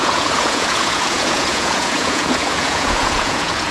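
Mountain stream water running and trickling over rock, a steady even rush.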